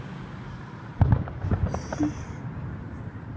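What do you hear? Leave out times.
Aerial fireworks shells bursting at a distance.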